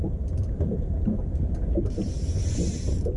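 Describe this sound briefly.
Spinning reel turning under load and its drag buzzing out in short irregular bursts as a hooked fish pulls line against the bent rod.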